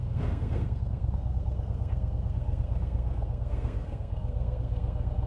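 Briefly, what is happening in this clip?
Harley-Davidson Road Glide's V-twin engine running steadily at low revs while the bike rolls slowly, heard from the rider's seat.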